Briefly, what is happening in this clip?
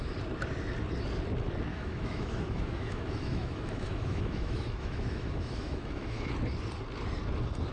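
A mountain bike ridden over rough trail: a steady low rumble of wind and tyres, with many sharp clicks and rattles as the bike jolts over bumps.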